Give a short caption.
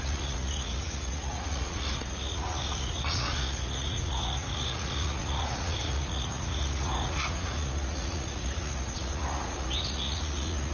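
Crickets chirping in a steady, rapidly pulsing chorus over a constant high insect drone.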